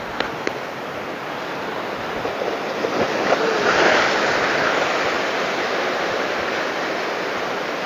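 Ocean surf on a rocky shore: a wave breaks against the rocks about four seconds in, swelling the wash, which then eases into steady foaming water. A few sharp ticks in the first second.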